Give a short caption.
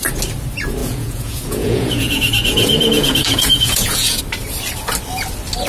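Poultry-coop sounds.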